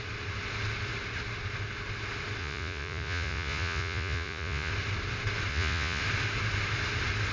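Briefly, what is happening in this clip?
Motorcycle cruising at steady speed.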